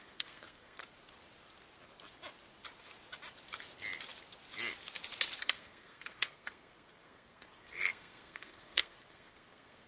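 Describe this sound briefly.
Dry fallen leaves rustling and crunching in two bouts. After a sudden cut the sound turns to faint rustling and scattered clicks.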